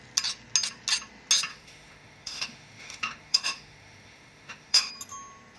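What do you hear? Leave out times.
A small metal spoon stirring chopped onion and garlic in a miniature metal wok-style pan, clinking against the pan's sides in irregular, sharp, briefly ringing taps.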